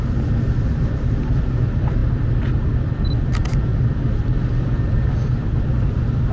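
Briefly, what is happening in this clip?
Steady low rumble of city street ambience, with a few sharp clicks over it.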